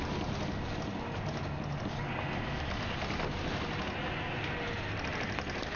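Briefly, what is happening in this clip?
Scania L94UB bus's diesel engine and ZF automatic gearbox running steadily under way, heard from inside the passenger saloon.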